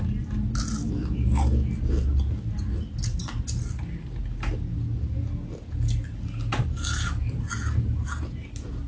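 Close-up chewing of a bite of deep-fried falafel with a super crunchy outside: irregular crisp crunches over a low mouth rumble.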